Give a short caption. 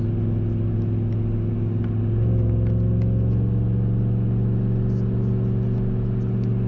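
2021 RAM 1500 TRX's supercharged 6.2-litre Hemi V8 pulling steadily while driving.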